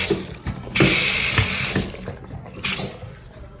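Water running from a two-handle bathroom faucet into a sink. It comes in loud spells: strong at the start, easing, strong again from about a second in until about two seconds in, and then a brief spurt near the end.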